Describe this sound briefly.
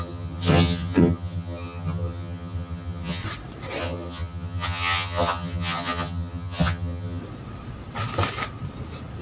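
Cloth being handled and smoothed flat: short, intermittent rustles of fabric.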